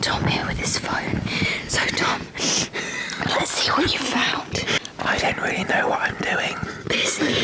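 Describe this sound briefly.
A person whispering, ASMR-style.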